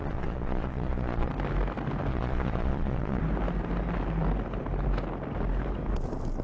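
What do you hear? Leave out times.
Mini Countryman S ALL4 driving through deep snow: the engine is running steadily.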